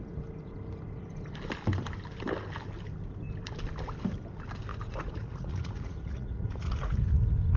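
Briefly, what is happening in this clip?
Irregular knocks, clicks and rattles against a plastic fishing kayak, with water sloshing, as a small redfish is reeled in and brought aboard.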